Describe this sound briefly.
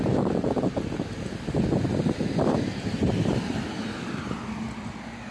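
A car drives past on the road.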